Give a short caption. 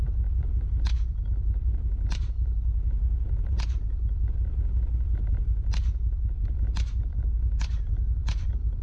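.22 LR rifle firing single shots at a target.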